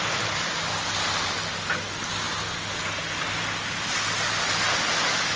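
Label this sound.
waves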